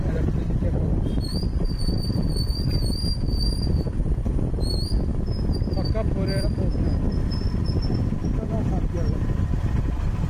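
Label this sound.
vehicle engine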